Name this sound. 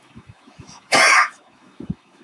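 cough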